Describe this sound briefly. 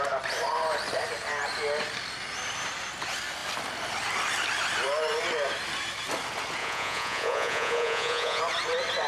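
Electric 1/8-scale RC buggies racing on a dirt track, their motors whining and rising and falling in pitch with the throttle over a steady hiss of tyres and dirt. A race announcer's voice over the loudspeakers runs through it, muffled.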